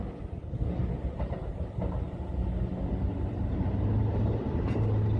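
Diesel on-track engineering vehicle passing close by on the rails, its engine running under steady rail noise. The low engine hum grows louder over the last couple of seconds as it comes nearest.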